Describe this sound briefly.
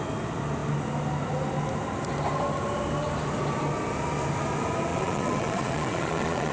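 JR Central 315 series electric train pulling into a station: a steady rumble from wheels on rails.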